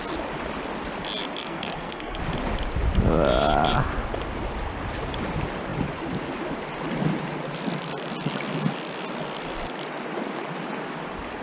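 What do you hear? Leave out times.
Fast river running over stones, with short bursts of high clicking and whirring from the fly reel's ratchet as the hooked salmon takes line or is wound in.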